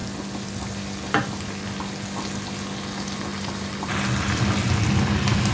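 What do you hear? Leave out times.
Chicken pieces sizzling as they fry in oil in a pan, stirred with a spatula that scrapes and knocks against the pan now and then.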